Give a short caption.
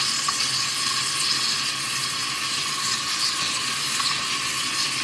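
ECM espresso machine's steam wand, its two-hole tip freshly cleaned, hissing steadily into a pitcher of milk as it steams and heats it, with scattered small pops and crackles.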